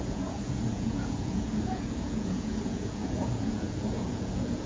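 A steady low rumble, with faint, indistinct voice-like sounds above it.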